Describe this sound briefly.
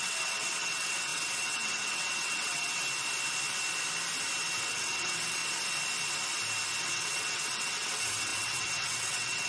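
Electric stand mixer running steadily, its motor whirring with a thin high whine on top, as the attachment beats a mixture in a stainless steel bowl.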